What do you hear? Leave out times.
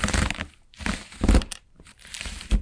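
A plastic knife cutting through a slime-soaked melamine sponge with a crisp wax coating: dense crackling and crunching as the brittle wax shell breaks. It comes in several strokes with brief pauses between them.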